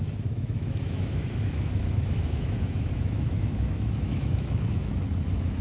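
Steady city road-traffic rumble, low and continuous, with no single vehicle standing out.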